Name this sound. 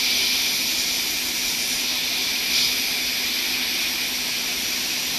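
hot air station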